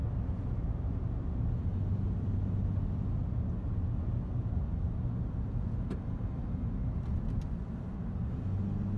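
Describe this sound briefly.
Truck engine and tyre noise heard from inside the cab while driving at steady speed.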